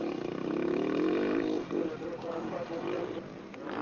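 Enduro motorcycle engine running hard as the bike is ridden across a dirt track, a steady droning tone that fades away after about two seconds.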